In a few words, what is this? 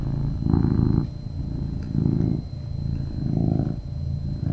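cat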